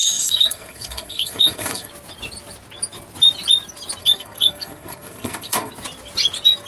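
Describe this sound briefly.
Canary nestlings about 20 days old begging for food with rapid, high-pitched chirping.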